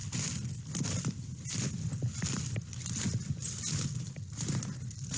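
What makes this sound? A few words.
footsteps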